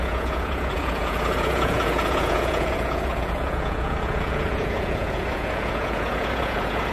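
Tractor-trailer's diesel engine running at low speed, heard from inside the cab as a steady, evenly pulsing low rumble that grows slightly louder about one and a half seconds in.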